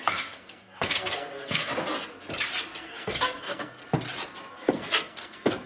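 Footsteps climbing a wooden attic ladder into an attic: a series of sharp knocks and clatters, about one every half second to a second.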